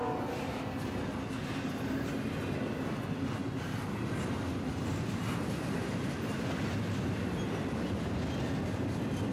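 Double-stack intermodal freight train's well cars rolling past at speed, a steady rumble with the wheels clicking over the rail joints. A train horn sounds at the start and cuts off under half a second in.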